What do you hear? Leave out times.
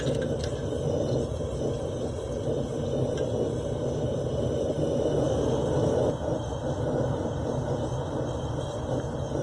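Propane forge burner running with a steady, loud, low rushing noise.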